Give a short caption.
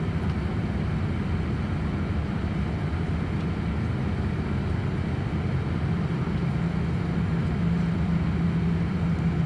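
Cabin noise of a Boeing 787-8 climbing out, heard from a seat over the wing: the steady low roar of the engines and the airflow past the fuselage.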